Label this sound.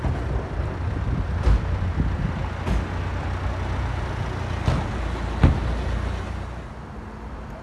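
traffic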